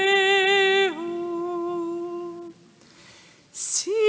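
A woman's solo voice singing a slow hymn in a reverberant church, holding one note and stepping down to a lower one about a second in. The phrase ends near the three-quarter mark, and a short hiss comes just before the next phrase begins.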